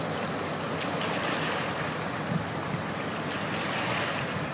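Steady wind on the microphone and river water lapping at a stony bank, with a low drone from a passing boat's engine.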